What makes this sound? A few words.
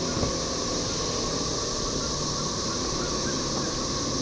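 goose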